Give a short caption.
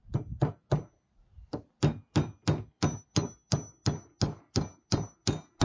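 Steel claw hammer driving 6d nails through a steel bracket into a wooden 2x4.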